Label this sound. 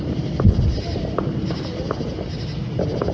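fireworks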